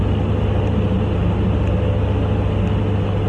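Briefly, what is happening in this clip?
Steady low hum and hiss of room noise.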